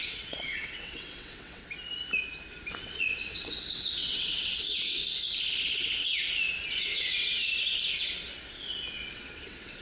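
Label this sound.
birds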